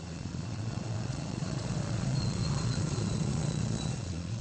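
Low engine rumble of a vehicle running nearby, swelling toward the middle and easing off near the end.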